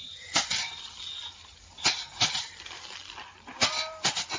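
Bundles of harvested rice stalks being beaten by hand against an iron bench frame to thresh out the paddy grain: a run of sharp, irregular strikes, several in quick pairs from more than one person working at once.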